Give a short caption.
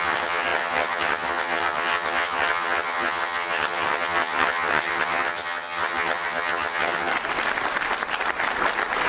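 A large audience applauding at length, a dense, steady crackle of many hands clapping: a standing ovation.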